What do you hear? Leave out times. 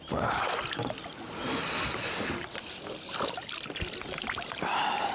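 Water splashing and sloshing beside a boat, with scattered knocks.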